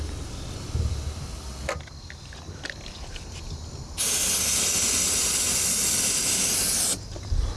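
An aerosol spray can hissing in one steady burst of about three seconds, starting about four seconds in, sprayed into an aircraft engine that won't start for lack of fuel, to help it fire. A sharp click comes a couple of seconds before.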